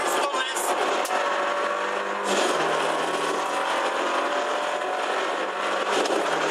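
Car engine running steadily while driving, heard from inside the cabin along with road and wind noise; the sound shifts briefly about two and a half seconds in.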